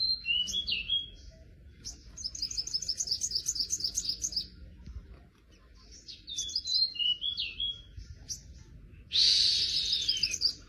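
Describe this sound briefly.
A caged sunbird singing: rapid trills of high, evenly repeated notes, short twittering phrases that swoop up and down in pitch, and three loud harsh rasping bursts.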